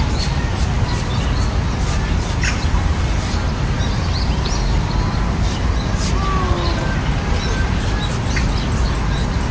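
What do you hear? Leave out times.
Small birds chirping over a steady outdoor rumble.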